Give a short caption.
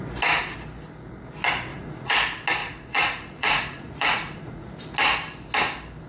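Chef's knife cutting through a cucumber and striking a wooden cutting board.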